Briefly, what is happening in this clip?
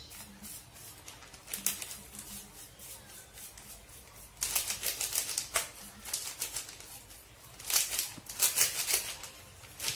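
Plastic jelly-powder sachet crinkling as it is shaken and squeezed to empty the chocolate powder into a pot.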